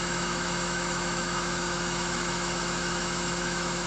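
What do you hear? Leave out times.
An engine idling steadily aboard a moored fishing boat: a constant, unchanging hum with no revving.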